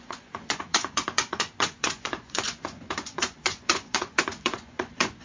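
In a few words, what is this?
hammer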